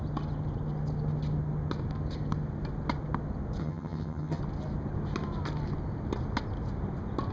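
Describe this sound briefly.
Tennis balls being struck with rackets and bouncing on a hard court.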